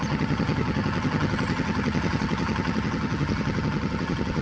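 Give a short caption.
Homemade mini tractor's small engine running steadily, with a fast even beat and a thin steady whine.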